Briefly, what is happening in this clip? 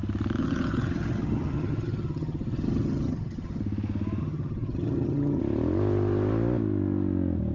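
Off-road motorcycle engine running under way.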